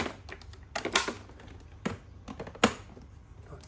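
Plastic-and-metal clicks and knocks from a Toshiba RC-10VPF rice cooker's lid: the detachable inner lid is fitted back and the lid is shut. There are four sharp clicks, about a second apart, and the one just before three seconds in is the loudest.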